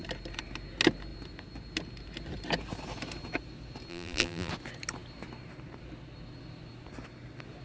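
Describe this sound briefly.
Scattered small clicks and knocks of plastic trim and a wiring connector being handled in a car's centre console.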